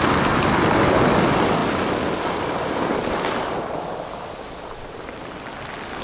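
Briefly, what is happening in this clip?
Sea waves on a rocky beach: a wave washes in with a fizzing, crackling hiss of foam over the rocks.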